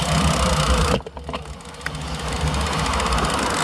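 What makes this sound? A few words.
wind noise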